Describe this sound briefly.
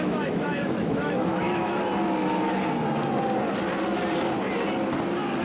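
Engines of several 410 sprint cars racing on a dirt oval, their pitch rising and falling as the drivers get off and back on the throttle through the turns.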